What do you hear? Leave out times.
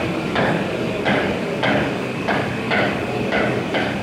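Marker pen strokes on a writing board as words are written.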